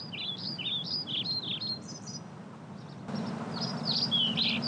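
Songbirds singing in a run of quick, swooping chirps, pausing briefly and then starting again louder, over a steady low outdoor rumble.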